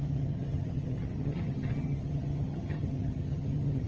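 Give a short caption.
Steady low background hum of store machinery, with a few faint clicks.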